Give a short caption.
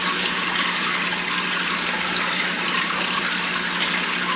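Aquarium filter and aeration running: a steady trickling, bubbling wash of water with a constant low hum underneath.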